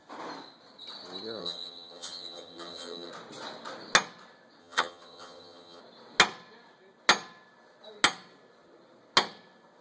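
Hammer striking a steel steering knuckle six times, about a second apart, starting a few seconds in, to shock the ball-joint tapers loose from the knuckle.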